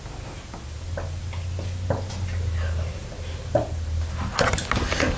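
Water being gulped from a plastic bottle: a few soft swallowing clicks spaced out while drinking, then a cluster of sharp crackles and knocks near the end as the plastic bottle is lowered and handled.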